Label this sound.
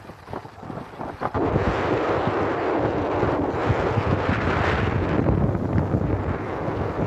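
wind noise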